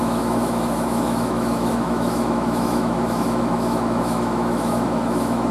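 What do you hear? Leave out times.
Steel wool scrubbing the metal dial plates of a Crosley 52 radio's front panel, a steady scratchy rubbing that buffs the corrosion off.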